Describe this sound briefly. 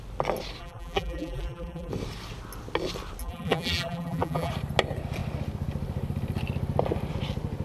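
Wooden spatula stirring and scraping vadiyalu (sun-dried lentil fritters) frying in oil in a pot, with sharp knocks and clicks as the spatula hits the pot and the fried pieces are tipped into a stone bowl.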